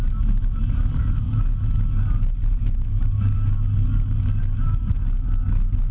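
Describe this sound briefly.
A vehicle driving steadily along a dirt road: a continuous low rumble of engine, tyres on the packed dirt surface and wind on a vehicle-mounted camera.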